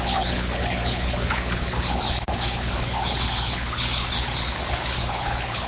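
Many small aviary birds chirping in quick high bursts, with a few short whistled notes, over trickling water and a steady low hum.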